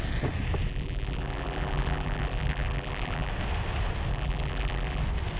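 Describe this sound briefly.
Wind rushing and buffeting over the microphone of a rider on a moving folding bicycle.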